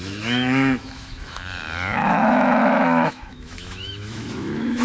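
Cattle mooing: a short moo, then a longer, louder moo about two seconds in, and another moo building near the end.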